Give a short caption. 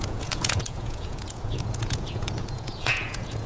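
Wood fire burning: dense, irregular crackling with sharp snaps and pops over a low steady rumble.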